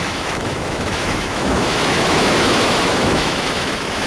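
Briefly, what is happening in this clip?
Loud rushing of airflow over the onboard camera's microphone on a 1/6 scale BAC IV model glider in flight. The rush is steady, easing briefly a few times as the glider banks and changes speed.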